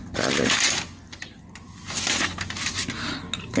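Two short bursts of rustling handling noise about two seconds apart, near quiet between them; a man's voice starts at the very end.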